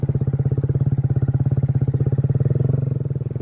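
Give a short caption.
Motorcycle engine running steadily while riding along a rough forest track, heard from on the bike.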